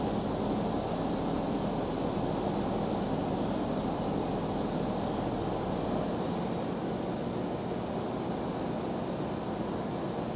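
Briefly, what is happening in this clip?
Heavy diesel machinery running steadily, a constant engine drone with a faint high whine over it.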